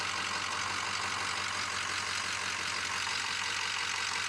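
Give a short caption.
Ford 6.0-liter Powerstroke V8 turbo-diesel idling steadily, heard from beneath the truck, with the rapid clatter of a diesel at idle over a low hum.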